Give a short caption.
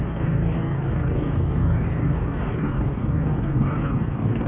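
Small motorcycle and scooter engines running close by as the bikes ride slowly over a railway level crossing, a steady engine hum.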